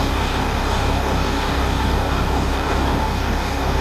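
A vehicle's engine idling steadily, with a few faint bird chirps in the first half.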